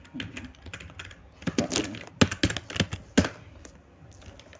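Typing on a computer keyboard: a run of irregular key clicks, with a short pause near the end.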